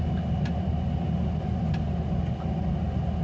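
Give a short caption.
Steady low room hum with a faint high tone, broken only by two faint clicks.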